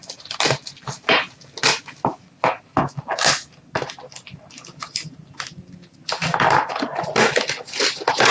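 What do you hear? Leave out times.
A 2015-16 Upper Deck Contours hockey card box being opened and its packs handled.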